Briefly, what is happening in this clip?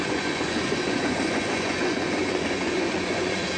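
Loaded ethanol tank cars of a fast freight train rolling past: a steady roar of steel wheels on rail.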